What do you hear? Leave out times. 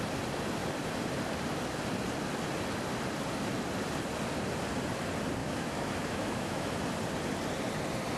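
Låtefossen, a twin waterfall in heavy flow, crashing down rock into spray.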